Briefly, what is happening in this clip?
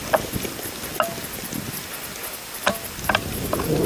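A few sharp clicks and knocks of gear while the skier is stopped in deep snow.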